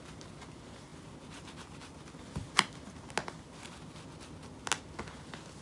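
Soft, scattered clicks and taps from a kitten batting at a feathered cat-teaser toy on a carpet, with a sharper click about three seconds in and another about five seconds in, over a quiet room.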